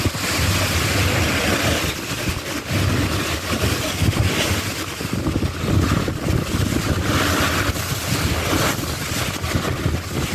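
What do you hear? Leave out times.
Wind buffeting the microphone and water rushing past the hull of a moving sightseeing boat, over a low engine hum.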